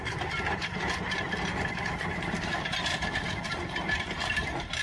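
Case steam traction engine running steadily, its machinery and exhaust making a fast, even clatter over a low hum.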